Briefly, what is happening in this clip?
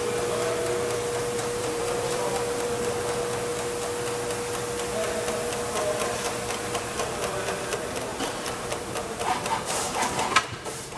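Bottle shrink-sleeving line running: steady machine noise with a held tone, turntable and conveyor moving bottles.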